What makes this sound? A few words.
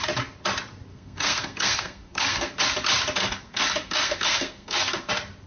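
typewriter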